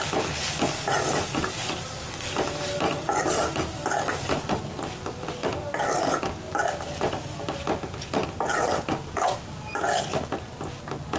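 Spatula stirring and scraping chopped green beans, tomato and onion in a steel pan, in irregular strokes over a frying sizzle, to work in the added chilli and coriander powder.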